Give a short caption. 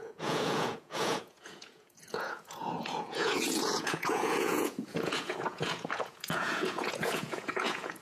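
Close-miked eating sounds: a mouthful of seaweed soup, rice and kimchi being chewed, with a few louder, longer mouth noises.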